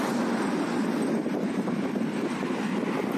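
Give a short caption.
Steady street traffic noise from cars on a city road.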